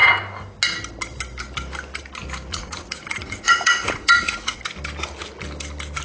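An egg being beaten with a utensil in a bowl: rapid, even clinks against the bowl, about five a second, with a few louder ringing strikes.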